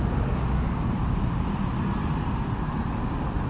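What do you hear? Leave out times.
Steady low rumble of a CSR diesel locomotive idling at the head of a stationary container freight train.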